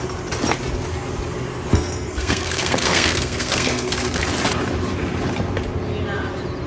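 Clear plastic bags crinkling as they are handled and lifted out of a box, loudest for a couple of seconds in the middle, with a few light knocks of bags and gear being moved.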